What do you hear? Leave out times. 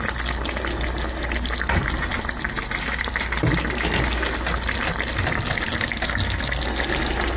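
A pan of tomato-broth pasta soup simmering quietly, a steady soft bubbling hiss, with a few sharp knocks of a serving spoon against the pan.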